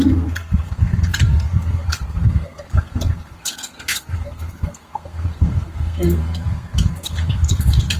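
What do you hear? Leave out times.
Handling of a compact mirror and a makeup brush: scattered small clicks and irregular low rumbling handling noise.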